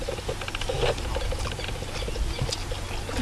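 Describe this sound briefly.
Scattered small clicks and soft mouth noises of someone eating rice and prawn thokku by hand and chewing.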